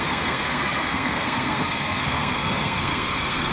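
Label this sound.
pressure washer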